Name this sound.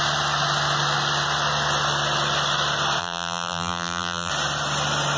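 tractor engine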